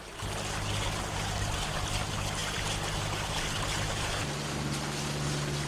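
Steady low hum of the catamaran's engine under wind and rushing water; the hum jumps to a higher pitch about four and a half seconds in.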